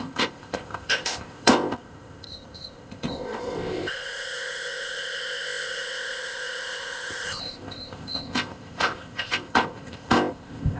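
Microwave oven being loaded and run: clicks and knocks of handling, and a few short high beeps from the keypad about two seconds in. Then the oven runs with a steady hum of several fixed tones for about three seconds and cuts off abruptly, followed by a few more short beeps and further clicks.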